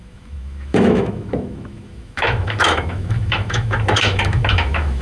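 The cab door of a Bobcat 430 mini excavator slams shut about half a second in. After that comes a run of metallic clinks and rattles as a tie-down chain is handled at the trailer.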